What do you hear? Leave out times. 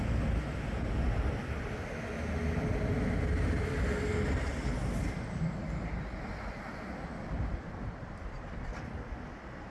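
Road traffic rumbling past.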